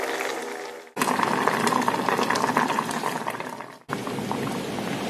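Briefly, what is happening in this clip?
Red-broth chicken-feet soup with vegetables bubbling at a boil in the pot, with steady fine popping and crackling.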